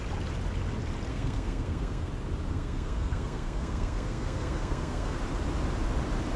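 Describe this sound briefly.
Steady rush of the river Gacka's flowing water, with a strong low rumble.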